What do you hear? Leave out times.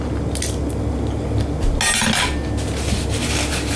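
Close-up eating sounds: chewing and biting food, with occasional sharp clinks and knocks of cutlery and dishes.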